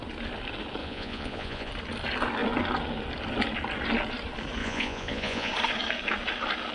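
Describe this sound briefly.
Mountain bike rolling down a dirt track: steady tyre noise and bike rattle mixed with wind rushing over the camera microphone.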